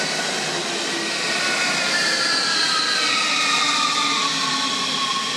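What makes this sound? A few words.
electric train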